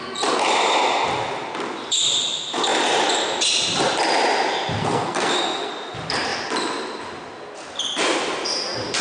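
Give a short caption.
Squash rally.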